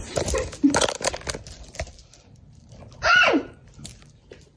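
Plastic sweet wrappers crinkling and tearing in a quick run of rustles, then a short high cry from a person, falling steeply in pitch, about three seconds in.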